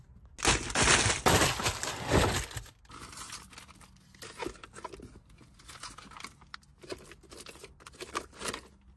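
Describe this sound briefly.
Irregular handling noises in a car: clicks, knocks and rustling as things are moved about.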